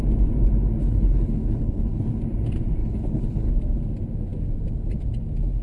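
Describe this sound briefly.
Car interior road noise while driving: a steady low engine and tyre rumble inside the cabin.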